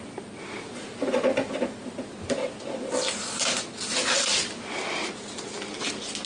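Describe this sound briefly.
Water trickling and splashing in the rear filter chamber of a JBJ 28-gallon all-in-one aquarium, mixed with irregular clicks and scuffs from the phone being moved around.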